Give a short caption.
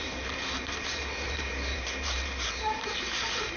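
Fingers handling and rubbing a handmade cardstock card and lifting a paper flap.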